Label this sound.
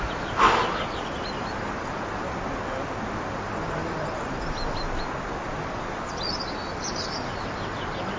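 breathing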